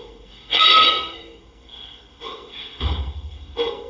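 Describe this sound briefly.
Heavy, rhythmic breathing during double kettlebell jerks.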